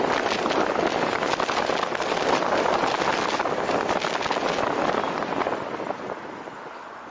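Wind rushing and buffeting over a roof-mounted camera's microphone, with road and tyre noise from a car driving along. It gets quieter near the end.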